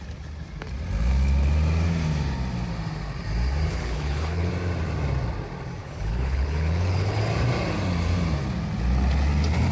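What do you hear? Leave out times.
Off-road 4x4 engine revving up and dropping back again and again, about a dozen times, as the vehicle tries to climb an obstacle under load.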